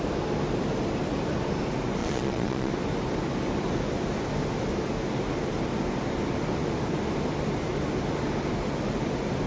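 WAP-7 electric locomotive running at close range, a steady, even rushing hum with no wheel clatter, and a brief hiss about two seconds in.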